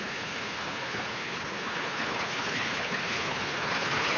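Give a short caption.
Lake Superior waves breaking and washing over dark shoreline rocks.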